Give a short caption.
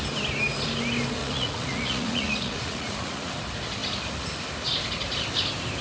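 Boeing 767 airliner passing high overhead: a low, steady jet rumble.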